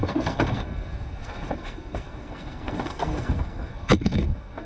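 Wind buffeting the microphone over a small boat on open water, with low rumbling and a run of short knocks and slaps, the loudest a little past four seconds in.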